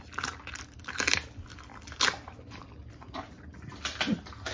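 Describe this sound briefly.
Norwegian Elkhound crunching and chewing a raw chicken leg, its teeth cracking the bone in irregular sharp crunches.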